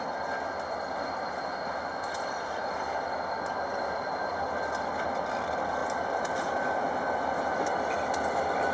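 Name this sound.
train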